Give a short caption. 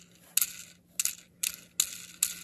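Handling noise from gloved hands moving and shaking a plastic-chassis diecast stock car.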